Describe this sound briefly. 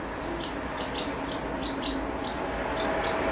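Common house martins chirping.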